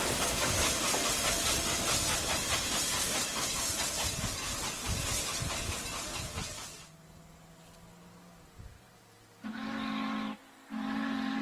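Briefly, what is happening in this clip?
Norfolk & Western Class J 611 steam locomotive passing close with its train.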